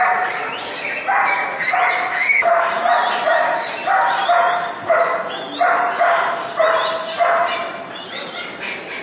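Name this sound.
animal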